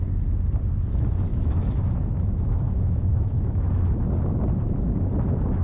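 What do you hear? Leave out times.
Steady wind rumble on the microphone and road noise from a bicycle riding at speed.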